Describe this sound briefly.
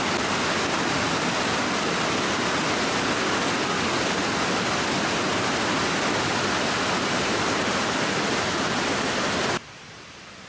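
Mountain stream rushing over rocks in small cascades, a loud steady rush of water.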